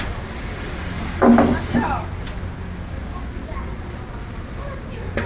Sanchong, New Taipei city - Store
New Taipei City, Taiwan